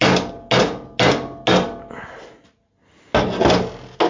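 Ball-peen hammer blows on a 3D-printed plastic mould clamped in a bench vice, trying to knock a cured polyurethane bush out of it: four sharp knocks about two a second, a pause, then three more knocks near the end.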